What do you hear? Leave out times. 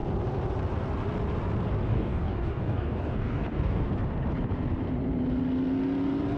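Late model stock cars racing: a loud, steady roar of V8 engines.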